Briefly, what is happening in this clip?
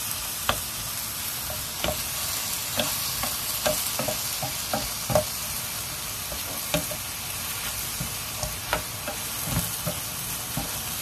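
Fish cake, onion and chili peppers sizzling in a frying pan as they are stir-fried with a wooden spatula: a steady frying hiss with frequent short knocks and scrapes of the spatula against the pan.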